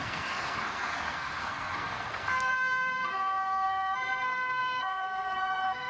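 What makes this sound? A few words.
ambulance siren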